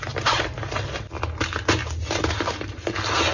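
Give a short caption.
Hands squeezing and crushing fresh blocks of gym chalk packed in cornstarch: a dense, irregular crunching and crackling as the chalk crumbles, mixed with the squeak of compressed cornstarch.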